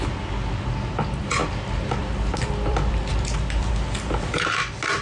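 Close-miked eating of crab and rice: scattered light clicks and scrapes of a utensil against a bamboo tray, with chewing mouth sounds. There are two louder bursts near the end.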